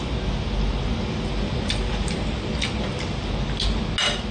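Metal spoon clinking and scraping against a ceramic plate while eating, a handful of light clicks spread out, the loudest a short scrape a little after four seconds in.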